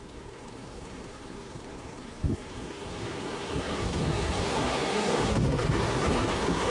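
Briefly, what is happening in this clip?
Subaru Legacy 2.5i's EJ25 flat-four boxer engine, hood open, free-revved from idle.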